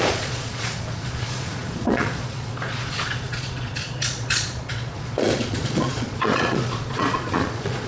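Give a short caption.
Unpacking a boxed cargo bed slide: plastic wrap crinkling and tearing.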